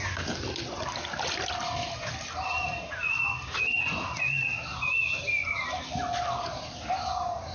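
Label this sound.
birds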